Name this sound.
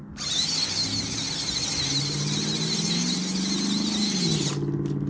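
RC car motor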